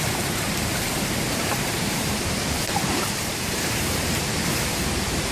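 Shallow river water running over rocks, a steady rushing hiss.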